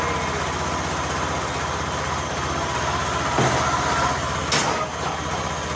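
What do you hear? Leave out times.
Wheel Horse riding lawn tractor's engine running steadily, freshly revived after sitting out for two years and running well without any carburettor cleaning.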